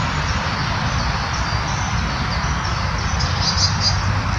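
Steady background hiss with short, high-pitched chirps that come more often towards the end, like insects calling outdoors.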